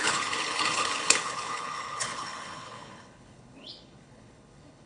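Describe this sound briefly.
Bench drill press running and drilling into a metal piece, a dense whirring, grinding noise with a fine fast rhythm. Two sharp clicks come late on.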